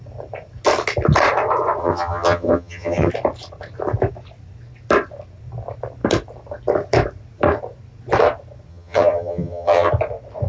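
Balls rolling and clacking around an orange plastic Tower of Tracks cat toy as kittens bat at them: a run of sharp plastic clacks, roughly one a second, with a rolling rattle about one and a half seconds in and again near the end.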